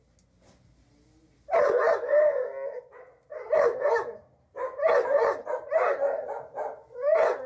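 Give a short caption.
A dog barking over and over in quick runs of short barks.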